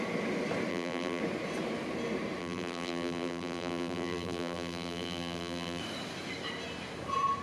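Enoden electric train running past on street-level track, its wheels rumbling on the rails with a faint squeal, the sound slowly fading away. A short loud tone sounds about seven seconds in.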